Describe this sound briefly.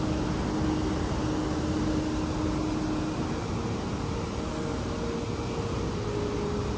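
Floodwater rushing through an open barrage gate: a loud, steady rush of churning white water, with a faint steady hum underneath.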